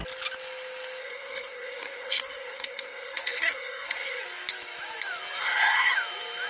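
Light metallic clicks and taps of small bolts, a socket and a nut driver being picked up and set against a carburetor's metering block, over a faint steady hum. A faint wavering whistle-like sound rises and falls about four and a half to five and a half seconds in.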